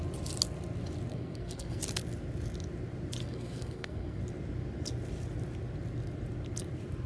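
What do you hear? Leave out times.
Red-footed tortoise biting and tearing off kale leaves: irregular crisp crunches and leafy snaps.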